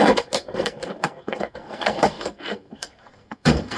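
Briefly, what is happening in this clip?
Toy action-figure packaging being handled and opened: irregular crinkling and clicking.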